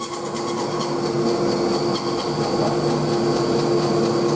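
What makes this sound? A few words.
bandsaw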